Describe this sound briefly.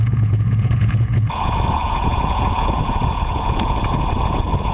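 Loud, steady rumbling wind and road noise on a camera moving along with a group of road cyclists.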